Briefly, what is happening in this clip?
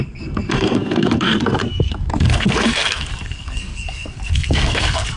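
Water splashing and sloshing in irregular bursts as a hooked goliath grouper thrashes at the surface beside a kayak and is hauled out of the water.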